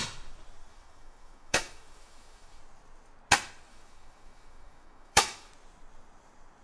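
Roman candle firing: four sharp pops about 1.8 seconds apart, each one shooting out a star.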